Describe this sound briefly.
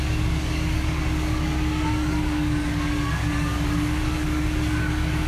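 Towbarless aircraft pushback tractor's engine running steadily under load while pushing an Airbus A320, a deep rumble with a steady hum and a faint whine slowly rising in pitch.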